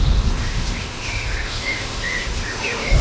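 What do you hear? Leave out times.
Chickens and wild birds calling and chirping in the background.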